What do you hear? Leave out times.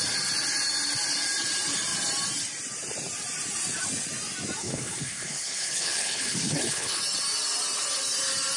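Electric arc welding on a steel-tube bus body frame: a steady sizzling hiss.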